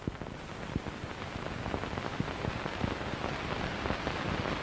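Steady hiss with many scattered faint crackles and ticks, growing slightly louder after the first second.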